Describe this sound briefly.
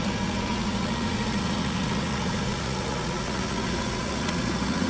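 Kubota tractor's diesel engine running steadily while towing the sawmill bedframe on a small trailer, slowly growing louder.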